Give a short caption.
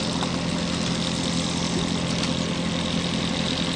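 Steady jet drone from an Airbus A340-300's four CFM56 engines on final approach, slowly growing louder as it nears.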